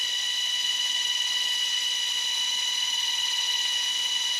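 Cordless impact wrench running flat out and spinning an alternator through its pulley: a steady high whine that sags slightly in pitch just after starting, then holds. The sag fits the strain of the alternator coming on load as it begins charging the battery at about 14 V.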